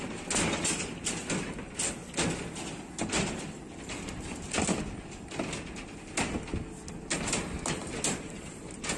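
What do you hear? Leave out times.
Irregular knocks and thuds, some sharp and some dull, over a low rumbling background noise.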